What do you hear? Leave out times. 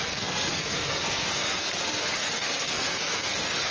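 Heavy rain falling steadily on pavement and standing water, an even hiss that shifts abruptly in tone a few times.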